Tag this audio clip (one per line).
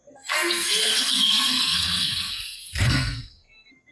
close
metal
opening
window